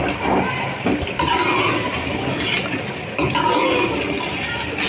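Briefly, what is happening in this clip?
A metal spoon stirring a meat curry in a metal karahi, scraping through the gravy and clinking against the pan.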